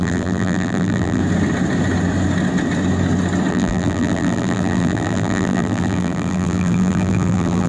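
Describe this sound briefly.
Kubota DC-70 rice combine harvester working in the field: its diesel engine hums steadily under load while the cutter and threshing drum make a continuous rushing noise.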